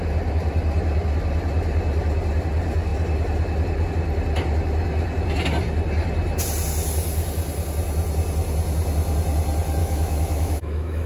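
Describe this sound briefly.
Train running with a heavy, steady low rumble.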